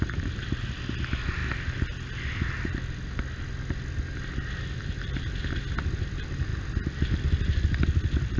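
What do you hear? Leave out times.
Motorcycle running on the road: a steady, rumbling engine and road noise without a break.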